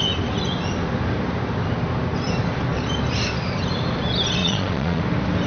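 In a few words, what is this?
lorikeet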